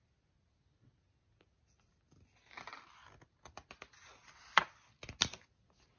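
A picture book's paper page being turned by hand: a soft sliding rustle about two seconds in, then a run of sharp crackles and snaps as the page flips over, the two loudest a little past halfway.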